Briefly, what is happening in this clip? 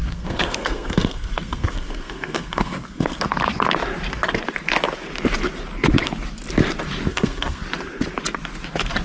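Footsteps on bare sandstone with the tapping of a trekking pole, a string of short sharp clicks, and faint voices of other hikers now and then.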